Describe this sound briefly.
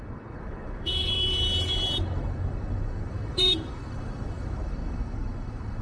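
City street traffic with a steady low rumble.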